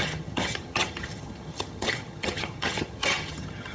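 A deck of tarot cards being shuffled by hand: a run of irregular, sharp card snaps and riffles, the loudest a little past three seconds in.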